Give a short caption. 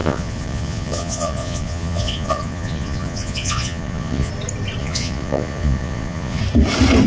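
Milk being poured into a saucepan of melted butter: faint splashing and dripping.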